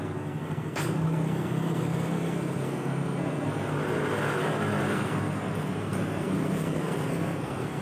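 An engine running steadily with a low hum, swelling in noise briefly about halfway through. A single sharp click comes about a second in.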